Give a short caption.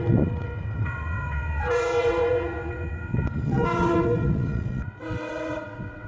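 A run of train horn blasts from different locomotives, about ten in all.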